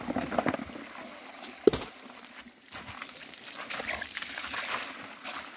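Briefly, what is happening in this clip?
Water from a garden hose pouring into a plastic bucket of stones, rinsing mud off the stones, with a hissing splash and stones clicking in the bucket.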